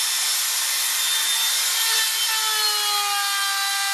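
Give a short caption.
Makita M3700 palm trimmer router running at full speed and cutting into wood.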